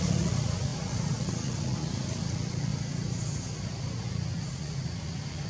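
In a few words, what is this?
background rumble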